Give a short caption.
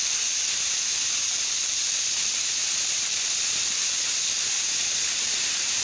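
Loud, steady rush of wind over a camera mounted on a moving motorcycle at road speed, covering any engine sound.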